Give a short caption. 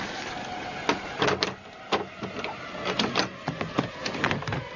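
A large shipping crate being worked open by hand: an irregular run of sharp clicks, snaps and knocks from its latches and lid.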